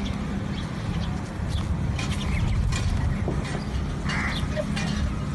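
Outdoor farmyard ambience: scattered short bird chirps over a low, steady rumble.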